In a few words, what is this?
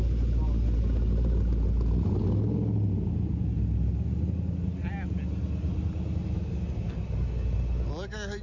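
car engine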